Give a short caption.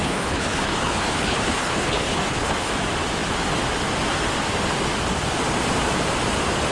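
Turkey River floodwater rushing.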